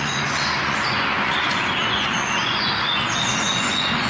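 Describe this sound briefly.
Woodland birds singing and chirping over a steady background rumble.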